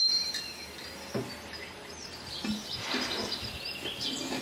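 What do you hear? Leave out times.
Birds chirping with short high calls in three spells, over scattered light clicks and knocks.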